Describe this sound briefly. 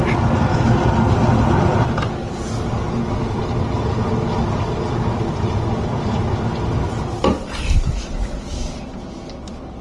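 Water boiling inside an Indesit washing machine's drum, a steady bubbling rumble.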